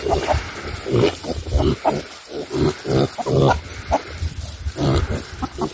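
Young kunekune pigs grunting in a string of short, low grunts as they forage.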